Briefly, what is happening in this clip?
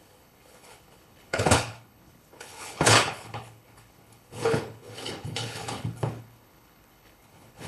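Metal chassis of a vintage Heathkit IM-13 vacuum-tube voltmeter being slid out of its metal cabinet and handled.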